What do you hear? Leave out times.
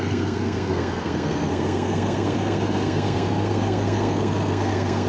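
Farm tractor's diesel engine running steadily with a constant low hum while it drives a rotavator tilling the field.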